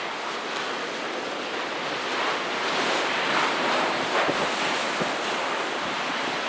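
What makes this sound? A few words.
wind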